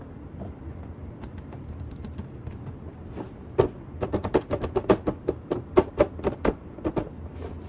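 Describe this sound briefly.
Small laser-cut pieces being pushed out of the corner slots of an MDF board by hand.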